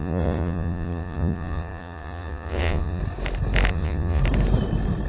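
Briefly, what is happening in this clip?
Wind buffeting the microphone of a handlebar-mounted camera on a moving bicycle: a steady low rumble.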